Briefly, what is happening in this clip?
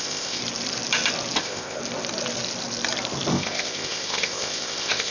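Louvar fillets frying in foaming butter in a skillet: a steady sizzle with scattered crackles and spatters.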